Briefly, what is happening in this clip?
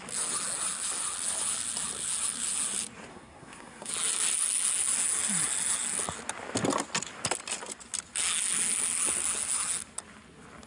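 Diamond Reel Micro II 301 inner-spool spinning reel being wound, its gears whirring and clicking in spells that stop and start.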